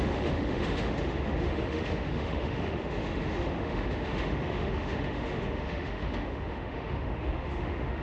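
New York City subway train on the elevated BMT Jamaica Line running away from the station, its wheels clattering on the rails as the sound slowly fades.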